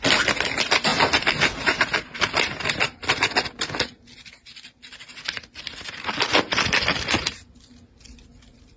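Rosy-faced lovebird shredding paper with its beak: rapid crisp snipping and tearing clicks for about four seconds, a pause, then another burst of about two seconds.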